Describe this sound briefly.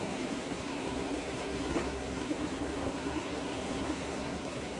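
Cabin noise of an LVS-97K tram under way: a steady hum of the running gear and wheels on the rails.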